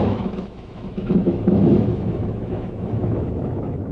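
Thunder rumbling over rain, with a swell at the start and a second, bigger swell about one and a half seconds in, then slowly dying away.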